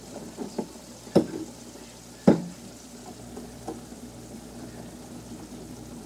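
Kitchen clatter: cookware and utensils knocking, with two sharp knocks about one and a half and two and a half seconds in, the second the loudest, and a few lighter clicks, over a steady low hum.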